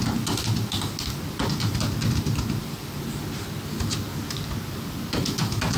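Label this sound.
computer keyboard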